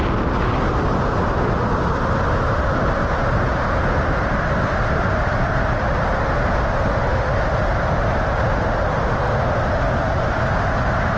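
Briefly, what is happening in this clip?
Zipline trolley running fast along a steel cable: a steady, loud whirring rush of pulley wheels on the line, mixed with wind rushing over the microphone.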